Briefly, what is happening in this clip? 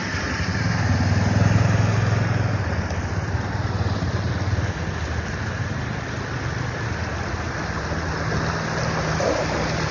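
A vehicle engine hums steadily as it drives slowly through a flooded street, over a constant wash of water splashing and rushing around the wheels.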